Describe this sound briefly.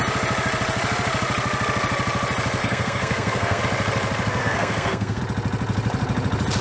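Yamaha ATV engine running steadily.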